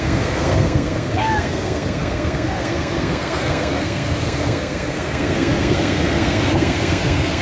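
Rough surf breaking and washing up a pebble beach, a steady rushing wash, with wind buffeting the microphone.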